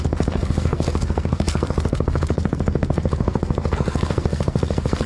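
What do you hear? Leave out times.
An engine running steadily at an even pace, with a light crackle over it.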